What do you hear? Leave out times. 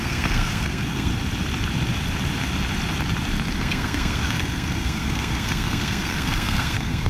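Pieces of meat sizzling in a camping pot over a portable gas stove, a steady crackling hiss with a low, even rush underneath.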